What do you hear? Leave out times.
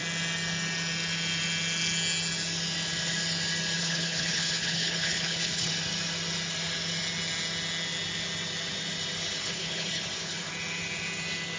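CNC router spindle running steadily as it machines a fibreglass-skinned foam composite panel on a clean-up pass, taking the foam layer down to the glass skin.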